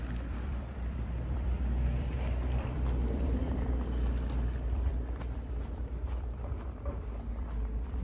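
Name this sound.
vehicle engine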